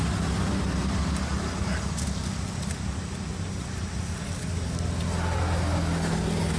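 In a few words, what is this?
vehicle engine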